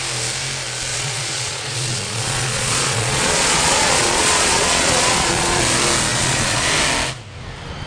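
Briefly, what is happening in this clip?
Super Stock pulling tractor's turbocharged diesel engine running at full throttle while dragging the weight sled.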